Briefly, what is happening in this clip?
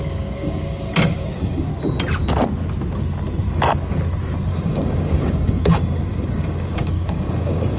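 Electric fishing reel motor winding in a hooked fish with a steady whine, over a low steady hum. Several short sharp clicks come through it.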